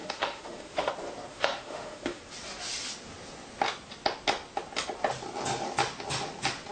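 Hand screwdriver driving the top-wing screws on an RC biplane, with scattered light clicks and taps from the screws and from handling the wing, coming thicker in the second half.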